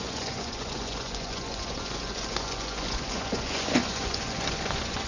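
Sleet pattering steadily on frozen leaves and gear, with a few sharp clicks and rustles from a folding camp chair's pole frame and fabric seat being fitted together; the loudest click comes about three and a half seconds in.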